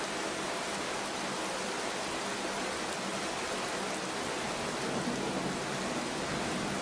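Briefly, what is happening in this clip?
Steady heavy rain, an even hiss of downpour.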